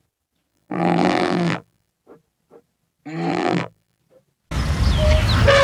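Brown bear growling: three drawn-out, moaning growls of about a second each, set apart by silence, with two faint clicks between the second and third. About four and a half seconds in, a steady outdoor noise with a low rumble takes over.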